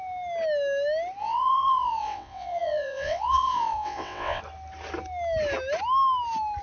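Minelab GPZ 7000 metal detector's audio tone rising and falling in pitch four times as the coil is swept back and forth over a buried target, a very nice sounding signal that the prospector takes for a good piece of gold.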